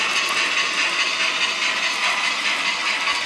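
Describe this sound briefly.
N gauge model trains running on the layout.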